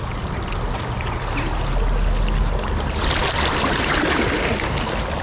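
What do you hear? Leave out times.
Small river flowing and rippling in a steady wash, under a low steady rumble.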